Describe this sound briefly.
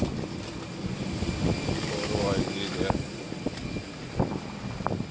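Airport apron noise: a steady rumble of aircraft engines with a faint high whine above it, wind buffeting the phone's microphone, and scattered knocks of handling and footsteps.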